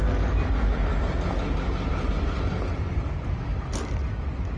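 Diesel locomotive engine running as the locomotive rolls slowly away along the track, its low rumble fading.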